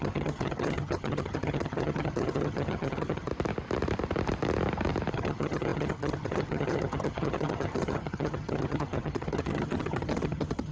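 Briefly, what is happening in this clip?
Fireworks finale barrage.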